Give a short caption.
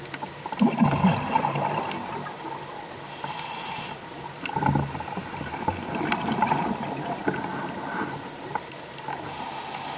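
Scuba diver breathing through a regulator underwater: a short hiss on each inhale.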